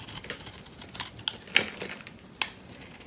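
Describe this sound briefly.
A knife blade shaving thin slices off a hard, dried-out Palmolive bar soap.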